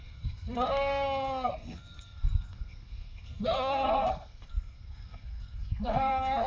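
Goats bleating: three separate calls, each about a second long, with a quavering, wavering pitch.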